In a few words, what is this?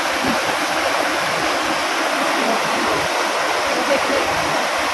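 waterfall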